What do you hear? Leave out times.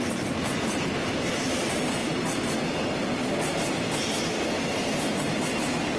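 Train of tank wagons rolling past as it pulls out.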